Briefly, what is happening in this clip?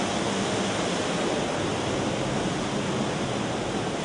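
Rain Oculus water installation: a steady rush of water swirling in its acrylic bowl and pouring through the central opening as a waterfall into the pool below.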